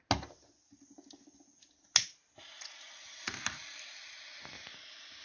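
Small handheld butane torch being lit: a few sharp clicks as it is handled and its igniter snaps, the sharpest about two seconds in. Then the flame burns with a steady hiss.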